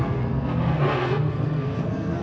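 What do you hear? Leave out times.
Drift cars on track, their engines revving up and down over and over as they slide past, with tyre squeal.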